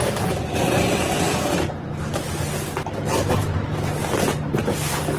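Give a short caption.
Cardboard box being unboxed by hand: a box cutter slitting the packing tape.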